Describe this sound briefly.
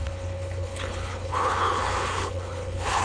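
A man breathing in and out while eating fried chicken.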